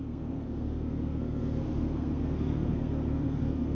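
A steady low mechanical drone, like a motor, slowly growing louder.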